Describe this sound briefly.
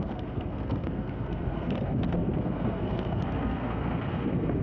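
Fishing boat's engine rumbling under wind buffeting the microphone, with scattered sharp clicks and knocks.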